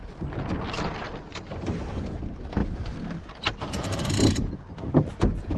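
A small sailing dinghy under way: water washing along the hull and wind noise, with a louder rush about three and a half seconds in. A few sharp knocks and clicks from the rigging and blocks come near the end.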